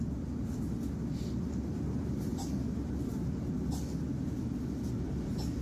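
Steady low rumble of a moving passenger train heard from inside the carriage, with a few scattered sharp clicks from the wheels passing over rail joints and points.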